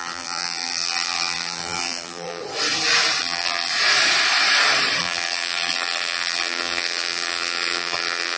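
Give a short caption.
Oxy-fuel gas cutting torch hissing steadily as its flame and oxygen jet cut through a steel column.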